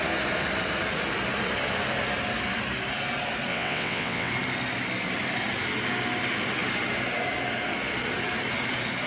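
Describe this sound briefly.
Dyson Ball upright vacuum cleaner running steadily as it is pushed back and forth over carpet.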